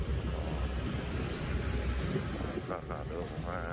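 City street background noise: a steady low rumble with a general hiss, and indistinct voices about two and a half seconds in.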